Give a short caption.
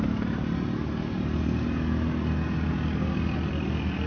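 A motor vehicle's engine running steadily nearby, a low hum that holds through the whole stretch.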